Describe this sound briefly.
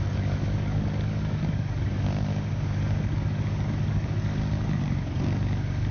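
A quad's engine running steadily at trail speed close by, mixed with a Kawasaki KLX 110 dirt bike's small four-stroke single-cylinder engine riding just ahead.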